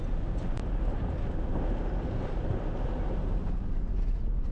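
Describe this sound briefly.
Steady road and engine noise inside the cab of a Toyota LandCruiser 79 Series driving on a dirt road, loud and low.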